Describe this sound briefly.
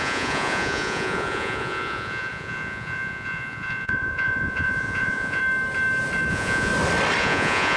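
A three-car VLocity diesel railcar passes a level crossing with the crossing bells ringing in a steady pulsing rhythm. After a cut, another VLocity runs past along the open track.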